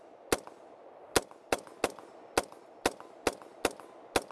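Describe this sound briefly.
Daewoo K2 (Max II) 5.56 mm rifle fired in a quick semi-automatic string.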